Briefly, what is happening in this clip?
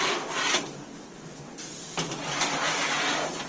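Oven door opened and a metal pan slid onto the oven rack: scraping and clanking of metal on metal.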